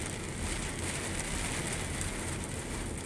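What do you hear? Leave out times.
Heavy rain falling on a flooded, puddled yard, a steady hiss over a low rumble.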